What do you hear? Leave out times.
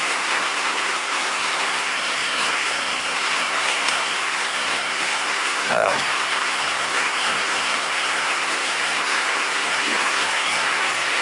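Steady rain falling at night during a storm, an even hiss.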